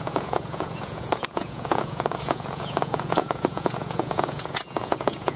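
Rain falling, with raindrops landing as many irregular sharp ticks on a nearby surface.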